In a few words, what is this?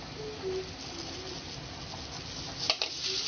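food mixing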